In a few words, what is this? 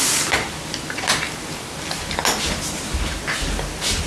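cat eating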